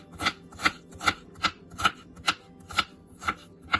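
Chef's knife chopping a garlic clove on a wooden cutting board: a steady run of about ten knocks, two to three a second.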